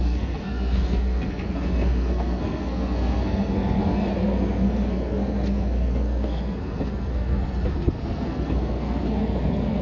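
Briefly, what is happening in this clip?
Vintage passenger coaches rolling slowly along the station platform: a steady rumble of steel wheels on the rails, with a few sharp clicks.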